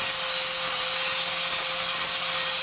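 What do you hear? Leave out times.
Electric angle grinder grinding a metal piece clamped in a bench vise to clean off rust: a steady high whine with the hiss of the disc on metal, its pitch lifting briefly when the disc comes off the work.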